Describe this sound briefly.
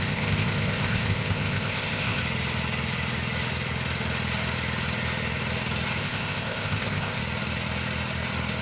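Liugong excavators' rock-drill attachments drilling into rock, with the excavators' diesel engines running: a steady, unbroken mechanical din with a rapid hammering underneath.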